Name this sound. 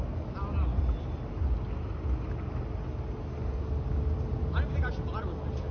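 rumble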